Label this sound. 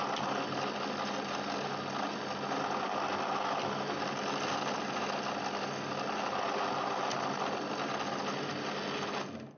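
drill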